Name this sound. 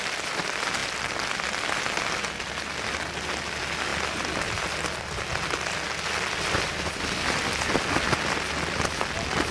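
rain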